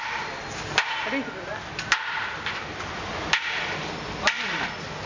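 Steel serving ladle knocking on metal as biryani is scooped out of a large aluminium vessel and dished onto a steel plate: sharp clanks about once a second, the 'tok tok tok' sound that marks a biryani shop serving.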